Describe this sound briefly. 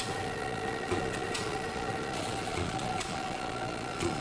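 Folder-gluer machine with a double-sided tape applicator running: a steady mechanical drone with a high steady whine, broken by irregular sharp clicks and knocks as the cardboard blanks are carried through.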